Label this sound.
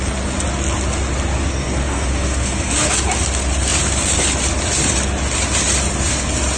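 room tone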